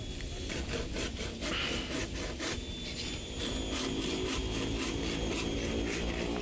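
Small hand saw cutting through a green avocado branch, with short rasping strokes about two to three a second. An engine hum grows louder near the end.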